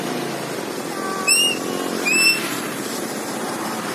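Diesel engine of a heavy road-repair machine running steadily close by. Two short, high rising squeaks or whistles sound about one and a half seconds in and again just after two seconds.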